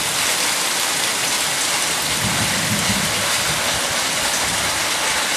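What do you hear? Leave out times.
Heavy rain falling steadily onto pavement and roofs.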